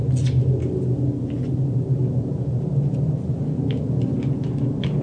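A steady low hum of room noise, with a few faint, scattered clicks and rustles of paper pieces being handled and pressed down with glue.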